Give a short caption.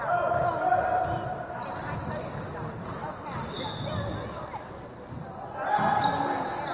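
Basketball game sounds echoing in a large gymnasium: a ball bouncing on the hardwood court, short high sneaker squeaks, and indistinct shouting and chatter from players and spectators.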